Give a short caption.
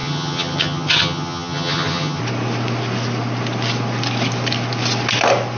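Hand tools and parts clinking and knocking in a car's engine bay as power steering pump hoses are worked loose.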